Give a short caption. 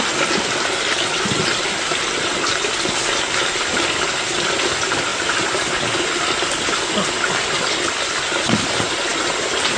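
Steady running, trickling water, with a few sharp clicks scattered through it as a vegetable is sliced by hand into a plastic bowl.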